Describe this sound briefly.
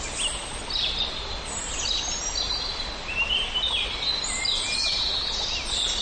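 Nature ambience: short, high chirping bird calls in scattered clusters over a steady soft hiss.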